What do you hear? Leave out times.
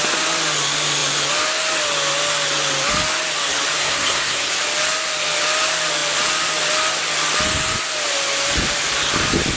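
Angle grinder fitted with a wire wheel spinning up and running at speed.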